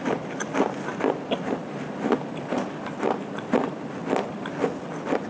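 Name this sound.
chewing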